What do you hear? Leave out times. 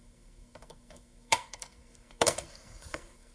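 Small hand tools and component leads handled on a speaker crossover board: scattered sharp clicks of needle-nose pliers and wire.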